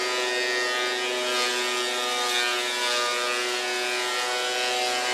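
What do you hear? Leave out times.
Makita 2012NB portable planer thicknesser running under load as a board feeds through: a steady motor whine with the rasp of the cutter block planing wood.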